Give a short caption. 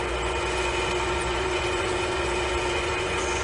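Monarch engine lathe running under power with a steady gear whine, its tool taking a dry turning pass on a 1018 steel sleeve.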